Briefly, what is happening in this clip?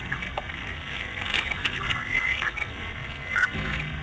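Wild birds calling in the bush: many short, harsh chirps and squawks in quick succession, over a steady hiss.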